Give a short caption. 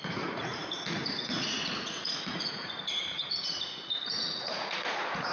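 Basketball game play on a hardwood court in a large sports hall: sneakers squeaking in short, repeated chirps and the ball bouncing, with scattered thuds of running feet.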